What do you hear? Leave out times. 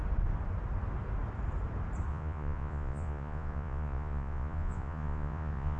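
Wind blowing through trees, a steady rushing with a low, uneven rumble, and a few faint, short, high-pitched bird chirps.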